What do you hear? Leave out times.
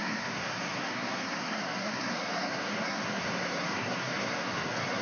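Hook truck's engine running steadily while driving the hydraulics of a Palfinger hooklift, which holds the container tipped up with its boom extended as for a dump.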